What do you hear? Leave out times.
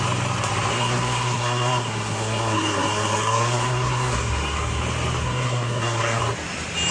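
JCB backhoe loader's diesel engine running steadily with a low drone.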